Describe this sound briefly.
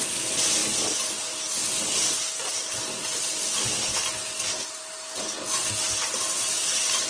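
Vacuum cleaner running.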